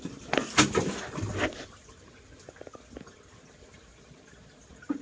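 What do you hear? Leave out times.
Water splashing and sloshing at the bottom of a hand-dug, concrete-lined well as a worker moves and digs in it.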